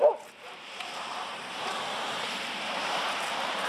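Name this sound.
dog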